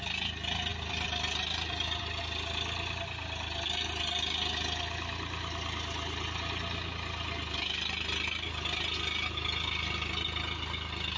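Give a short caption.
Swaraj 744 FE tractor's three-cylinder diesel engine working steadily under load while pulling a reversible plough through soil.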